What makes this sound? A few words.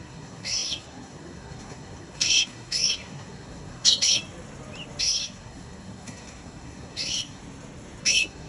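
canary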